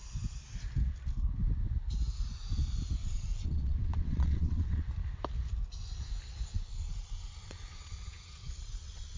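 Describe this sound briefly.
Aerosol spray-paint can spraying in long hissing strokes broken by short pauses.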